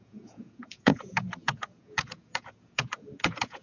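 Computer keyboard being typed on: an uneven run of key clicks, sparse at first and quickening about a second in.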